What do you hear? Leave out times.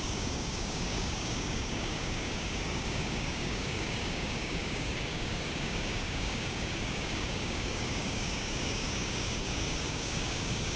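Heavy floodwater rushing through the open spillway gates of a dam: a loud, steady roar of falling water and spray, with most of its energy low down.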